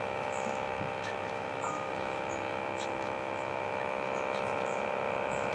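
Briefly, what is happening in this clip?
A steady, unchanging drone made of many held tones sounding together, with a few faint high chirps and clicks scattered over it.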